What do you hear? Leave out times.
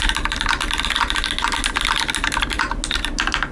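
Typing on a Duck Orion V2.5 custom mechanical keyboard with lubed Cherry MX Black Hyperglide linear switches in an aluminum plate, GMK keycaps and no foam.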